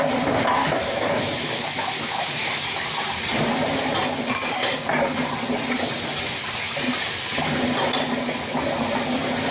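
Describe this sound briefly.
Tap water running steadily while ceramic plates and bowls are rinsed by hand, knocking against each other and the dish rack many times.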